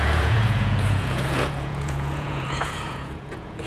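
Cardboard packaging and plastic wrapping rustling as parts are handled inside a box, with a few light clicks, over a steady low hum.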